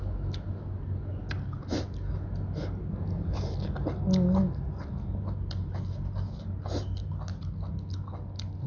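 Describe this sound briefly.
Close-miked eating sounds of chewing and biting raw beef tripe and crisp fresh lettuce: wet mouth clicks and crunches at an uneven pace over a steady low hum.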